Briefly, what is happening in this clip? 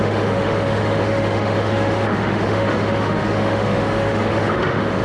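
Diesel engine of a Liebherr LTM 1750-9.1 mobile crane running steadily at constant speed, a low even drone with a steady tone over it.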